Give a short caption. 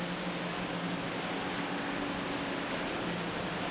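Rough surf and choppy water washing, with wind buffeting the microphone.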